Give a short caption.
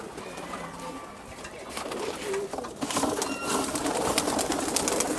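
A flock of domestic pigeons cooing.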